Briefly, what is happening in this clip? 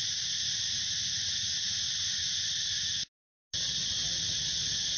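Steady, loud, high-pitched insect chorus droning without a break.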